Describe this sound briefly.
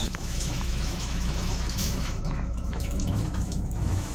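Water from the sink faucet in a Metro-North M7 railcar restroom running into the basin, over the train's steady low rumble.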